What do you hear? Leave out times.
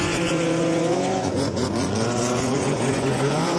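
Racing long-tail boat engines running hard at high revs, the pitch holding steady.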